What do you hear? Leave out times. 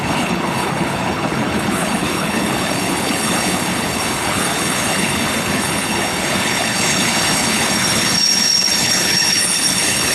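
Freight train cars rolling past, the wheels squealing in several high tones over the rumble on the rails.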